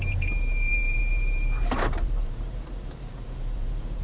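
Lexus RX 350's rear parking-sensor (Park Assist) warning beeping rapidly, then merging into one continuous high tone about half a second in, which signals an obstacle very close behind the reversing car. The tone cuts off just before two seconds in, with a short knock.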